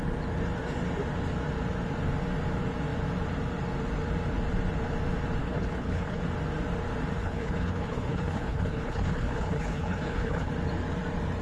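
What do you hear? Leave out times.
Light rail train running steadily: an even rumble with a constant hum.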